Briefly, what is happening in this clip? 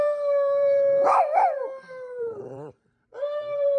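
Chihuahua howling.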